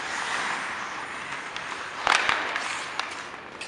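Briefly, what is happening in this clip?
Ice hockey play: skate blades scraping and carving the ice, with sharp clacks of sticks and puck.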